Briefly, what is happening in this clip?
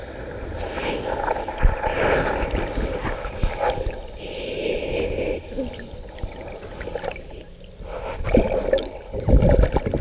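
Muffled water movement heard through a camera held underwater, with irregular knocks and bumps of handling against the camera and a steady low hum.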